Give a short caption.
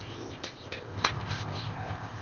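Angle grinder cutting through a fiberglass hood. Scattered clicks and knocks come first.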